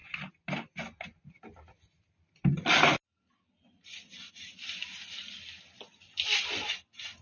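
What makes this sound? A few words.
scraping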